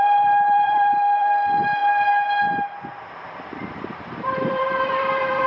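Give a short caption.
Air horn of a WAP-5 electric locomotive sounding two long blasts at different pitches from an approaching train.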